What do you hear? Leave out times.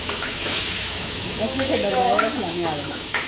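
Seafood sizzling as it is stir-fried in a hot wok over a flaming gas burner.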